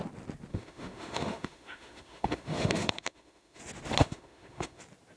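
Irregular knocks and rustling, the sound of a phone being handled or carried, with a few short louder bursts around the middle and near the end.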